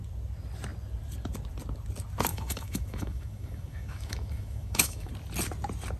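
German Shepherd dog crunching and chewing, with irregular crisp crunches about once or twice a second and a sharper snap about four and a half seconds in, over a low steady rumble.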